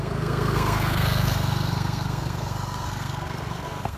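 A small motorbike engine passing close by, swelling to its loudest about a second in and then slowly fading away.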